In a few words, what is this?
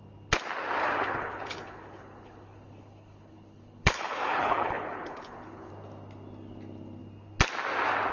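revolver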